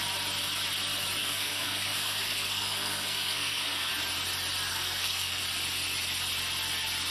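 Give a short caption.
Foley Belsaw circular sawmill blade ripping through a log, a loud, steady, high sawing rasp, with the tractor engine running steadily underneath.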